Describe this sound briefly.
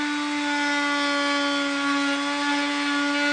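Corded oscillating multi-tool cutting along a taped line in a 2018 Toyota Tacoma's front bumper cover, giving a steady buzzing whine.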